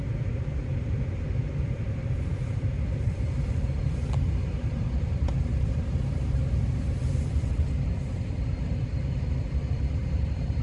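Pickup truck idling: a steady low rumble heard inside the cab, with two faint clicks near the middle.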